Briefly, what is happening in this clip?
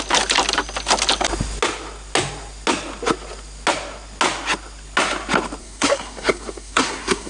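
A knife chopping into and splitting a thick green bamboo pole lengthwise: sharp cracks and knocks as the culm splits.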